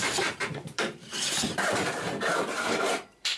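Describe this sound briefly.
Rough scraping and rubbing of wood on wood.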